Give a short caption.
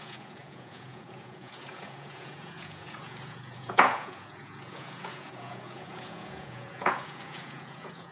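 A gloved hand mixing raw chicken pieces in a wet vinegar and spice marinade in a ceramic bowl: wet squishing, with a handful of sharp knocks and clinks against the bowl.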